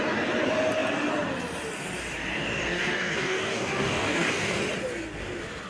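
Bus engine running loud as a bus pulls past at close range, with a deep rumble building midway and the sound dropping off near the end.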